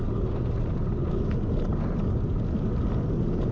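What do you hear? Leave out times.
Calibre Bossnut mountain bike rolling down a dirt woodland track, heard from a camera mounted on the bike: a steady rumble of tyres on dirt and wind buffeting the microphone, with scattered clicks and rattles.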